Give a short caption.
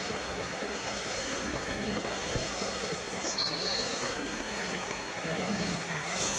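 Shallow river water running steadily over stones.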